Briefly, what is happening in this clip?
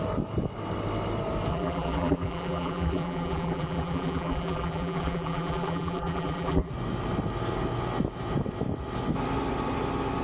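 Hangkai 48V 1200 W electric outboard motor running overvolted on a 72-volt battery.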